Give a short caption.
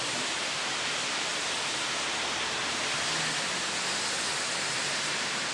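Steady loud rushing hiss of rain and traffic on a wet city street, with faint engine hum from passing vehicles underneath.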